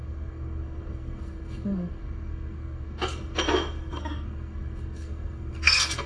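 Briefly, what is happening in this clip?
Glassware clinking against other dishes and the dishwasher's wire rack as pieces are lifted out and set back.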